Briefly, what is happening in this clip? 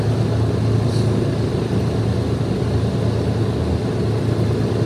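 Case IH 2188 combine's diesel engine running steadily.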